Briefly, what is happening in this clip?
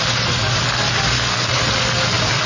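Ground meat sizzling steadily in a frying pan as it is stirred.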